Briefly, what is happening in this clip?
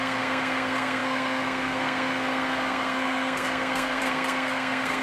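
120 mm AC cooling fan running steadily, a constant whir of moving air with a low hum, as it pulls air and flux smoke through a vent filter.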